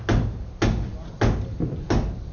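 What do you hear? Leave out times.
Pneumatic framing nailer driving nails into timber framing.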